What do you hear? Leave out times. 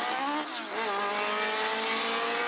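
Historic Formula 1 car engines running at high revs. The pitch climbs through each gear and drops sharply at every upshift, again and again, as the cars lap the circuit.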